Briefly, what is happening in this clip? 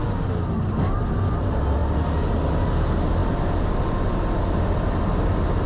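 Sherp amphibious ATV's engine running while the vehicle crosses open water.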